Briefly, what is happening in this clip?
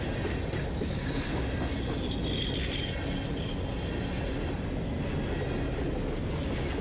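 Empty steel hopper cars of a freight train rolling past at track level, a steady rumble of wheels on rail.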